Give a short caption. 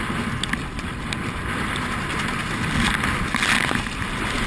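Rowing boat moving through choppy water: a steady wash of water along the hull and oar blades splashing, with a few louder sudden splashes or knocks spread through.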